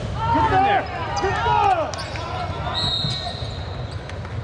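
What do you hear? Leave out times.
Basketball game in a large echoing gym: a ball bouncing and sneakers squeaking on the hardwood court.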